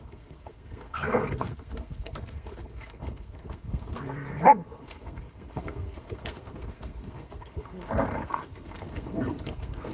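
Puppies and an adult German Shepherd vocalizing as they play-fight: about four short growls and whines, the loudest a sharp cry about four and a half seconds in.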